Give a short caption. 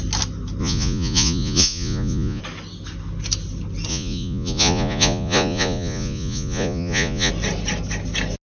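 Small metal clicks and scrapes as an ER40 collet and its nut are handled and fitted onto a lathe's collet chuck.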